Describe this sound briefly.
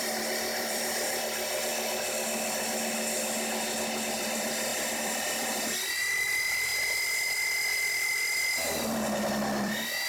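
Homemade concrete-framed CNC mill cutting aluminium with an end mill.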